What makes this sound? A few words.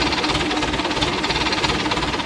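crane engine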